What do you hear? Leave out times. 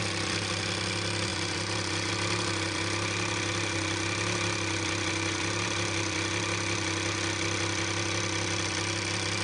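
Horex VR6 motorcycle's 1200 cc VR6 engine idling steadily.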